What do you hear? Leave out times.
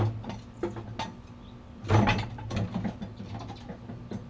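Irregular metal clanks, knocks and rattles as the steel frame of a concrete mixer is set on a jack stand and its wheel is handled, some with a dull thud.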